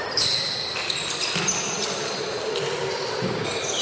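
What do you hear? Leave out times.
Table tennis balls clicking off paddles and tables in rallies at several tables at once, irregular sharp taps over a steady murmur of voices in the hall.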